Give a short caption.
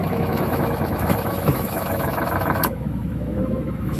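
Seaflo diaphragm water pump running quietly under pressure, a steady low hum.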